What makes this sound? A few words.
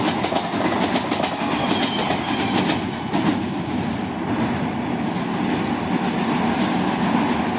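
train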